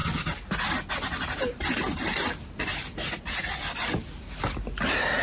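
Marker pen drawing on card: faint, quick scratchy strokes and rubs of the tip across the surface.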